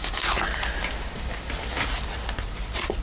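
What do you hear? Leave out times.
Paper rustling as hands handle and rub a piece of card stock on a tabletop.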